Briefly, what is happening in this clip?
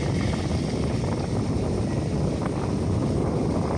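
Wind buffeting the microphone on a ship's open deck: a steady, loud low rumble with no break.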